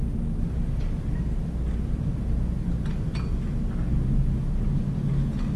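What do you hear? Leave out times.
Steady low rumble of outdoor background noise.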